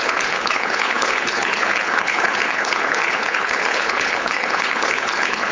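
Lecture audience applauding steadily, a dense crowd of hand claps.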